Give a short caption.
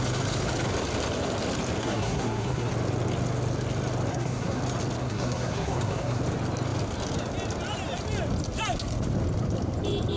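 Motorcycle engine running, with voices shouting over a constant rush of noise.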